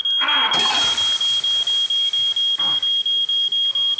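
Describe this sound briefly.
Smoke alarm sounding continuously, one shrill high tone with a fast pulse, set off by a burnt pan.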